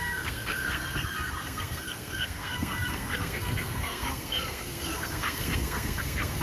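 Two puppies, a boxer and an English Springer Spaniel, wrestling in play and giving many short, nasal whines and squeals, with a few sharper yips near the middle.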